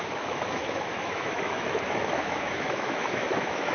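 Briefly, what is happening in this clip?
Shallow, fast river rushing over stones.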